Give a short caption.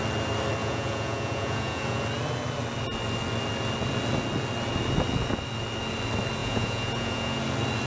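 Quadcopter drone's electric motors and propellers whining steadily, heard from the drone's own camera, with a high tone held throughout.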